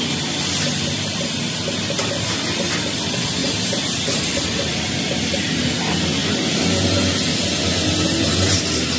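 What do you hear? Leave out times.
Steady hiss of workshop background noise, with a few light metal taps and scrapes as a steel rule is laid and slid on a sheet of galvanized steel.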